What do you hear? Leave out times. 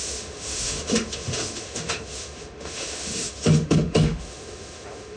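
A knife cutting open a large cardboard shipping box, with irregular scrapes, clicks and short hissy slitting sounds.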